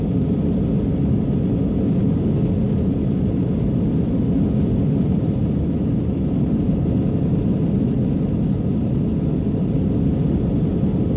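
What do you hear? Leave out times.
Airbus A321 jet engines and airframe heard from inside the passenger cabin while the airliner taxis: a steady, even low rumble with no rise in thrust.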